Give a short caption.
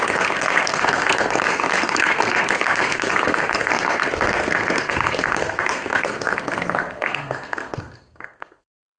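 Audience applause.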